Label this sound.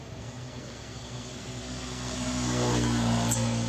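vehicle engine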